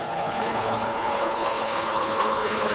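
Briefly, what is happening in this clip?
The 3W twin-cylinder inline two-stroke engine of a giant-scale RC model plane running steadily in flight.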